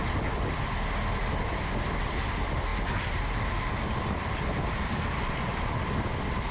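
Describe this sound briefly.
Road noise from under a moving Mercedes Sprinter van: tyres running on wet pavement with water spray and a steady low rumble.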